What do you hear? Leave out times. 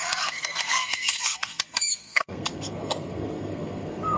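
Indian ringneck and quaker parakeets chattering, with a quick run of sharp clicks.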